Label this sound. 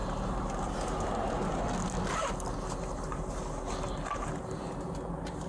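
handling noise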